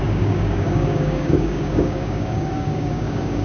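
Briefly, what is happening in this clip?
KAI KUJRL track and overhead-line measuring car running along the rails at low speed.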